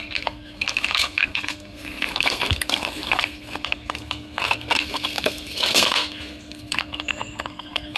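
Irregular light plastic clicks, taps and scraping as hands handle a toy RC car's steering-wheel remote and refit its battery cover.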